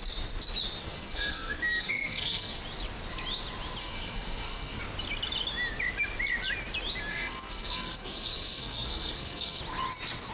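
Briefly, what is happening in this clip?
Wild birds singing and calling, a busy run of short chirps, trills and quick sliding notes, with a few low rumbles in between.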